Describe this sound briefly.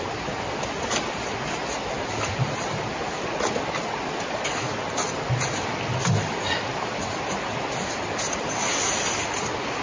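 Steady rush of a creek running close by.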